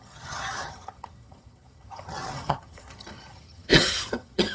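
A scoring tool drawn along the groove of a score board, creasing cardstock in a soft scratchy stroke, followed by a cough about four seconds in.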